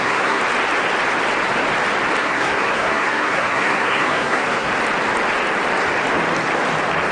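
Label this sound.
applause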